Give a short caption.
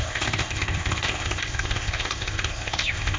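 Tractor engine running steadily with a fast, even chugging pulse, while a miniature toy tractor drives.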